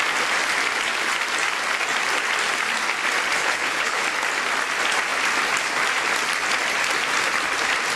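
An audience clapping in steady, sustained applause, with the dense crackle of many pairs of hands.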